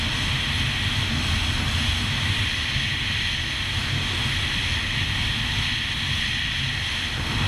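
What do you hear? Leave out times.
2001 Yamaha GP1200R personal watercraft's two-stroke three-cylinder engine running steadily while under way.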